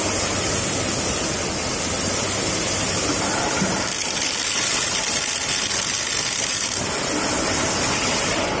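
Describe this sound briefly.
BAS-055MM hydraulic band saw blade butt welding machine welding a blade.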